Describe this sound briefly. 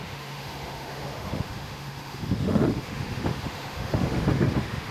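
Road traffic passing on the street, over a steady low hum, with some quiet voices.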